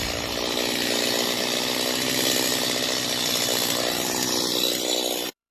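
Chainsaw running steadily; the sound cuts off suddenly shortly before the end.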